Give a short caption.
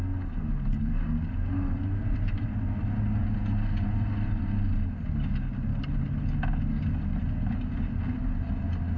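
A hillclimb race car's engine heard from inside the cabin, its pitch rising and falling as it drives, with sharp knocks and rattles over the road noise.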